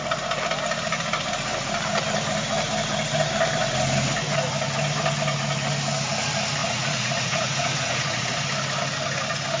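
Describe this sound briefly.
1957 Chevrolet Bel Air's engine running at a steady idle as the car rolls slowly past.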